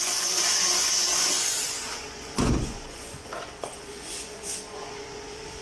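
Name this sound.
cordless drill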